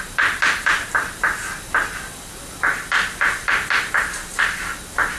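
Chalk tapping and scraping on a blackboard as it writes: a quick, irregular run of short taps in two bursts, with a short pause between them.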